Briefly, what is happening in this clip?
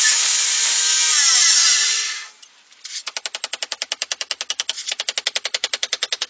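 Belt grinder sanding a wooden axe handle on its belt.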